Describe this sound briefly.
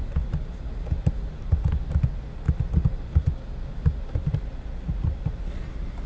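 Computer keyboard being typed on.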